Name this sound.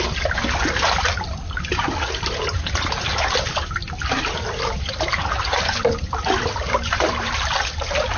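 water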